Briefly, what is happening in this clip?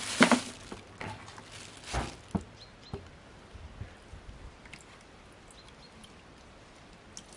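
Olive oil poured from a plastic bottle into a plastic bucket of lye solution for cold-process soap, heard as separate spells of pouring and dripping.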